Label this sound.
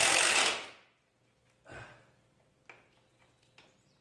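impact driver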